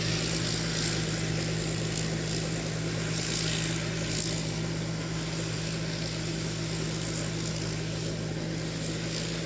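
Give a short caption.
Rice combine harvester's engine running, a steady drone that slowly fades over the stretch.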